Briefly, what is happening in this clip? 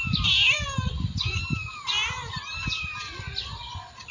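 Small kittens mewing over and over in short, thin calls.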